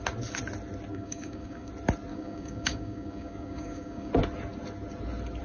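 Circlip pliers working a steel retaining ring out of the bearing bore of an angle grinder's aluminium gear housing: a few small metallic clicks, then one louder knock about four seconds in.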